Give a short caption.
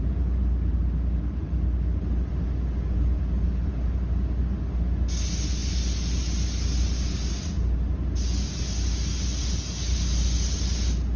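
Compressed-air paint spray gun spraying a truck fender.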